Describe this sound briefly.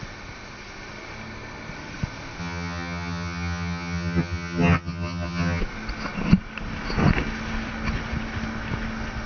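Twin Evinrude outboard motors running at speed: a steady drone under a rush of wind and water across the microphone.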